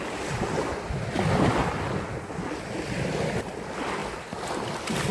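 Small waves lapping on a pebble beach, rising and falling gently, with wind on the microphone.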